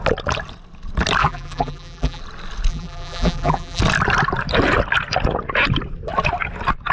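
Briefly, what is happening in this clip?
Muffled underwater sound through a camera housing: a low rumble of moving water with gurgling and many scattered clicks and knocks.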